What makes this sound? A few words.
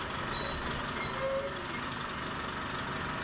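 bus engine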